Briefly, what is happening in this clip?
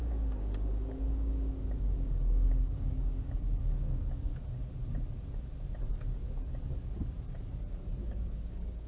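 Car engine heard from inside the cabin: idling.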